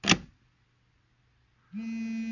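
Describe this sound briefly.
Zebra TC57 handheld computer being pushed down into its plastic charging cradle: a click, a short plastic scrape and a sharp clack as it seats.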